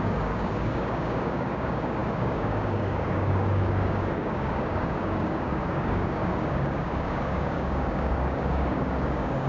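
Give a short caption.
Steady, even roar of distant engine noise, with no rise or fall.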